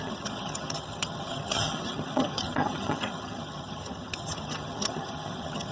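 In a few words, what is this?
screwdriver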